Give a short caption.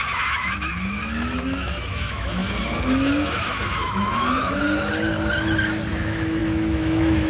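BMW 3 Series coupe doing donuts.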